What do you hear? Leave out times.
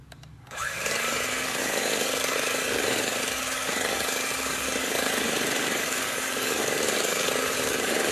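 Electric hand mixer beating egg whites in a stainless steel bowl, a loud steady motor whir.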